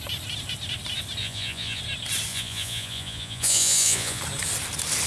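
A rapid, steady chirping in the background, then a loud, brief rustle of a woven plastic sack being picked up, a little under four seconds in.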